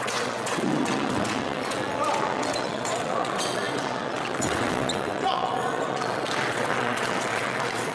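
Table tennis ball clicking off the bats and table during a serve and short rally, heard over many voices talking in a large hall.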